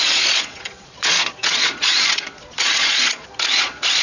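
Power drill spinning loosened lug nuts off a truck wheel in about six short trigger bursts, its motor whine rising and falling with each one.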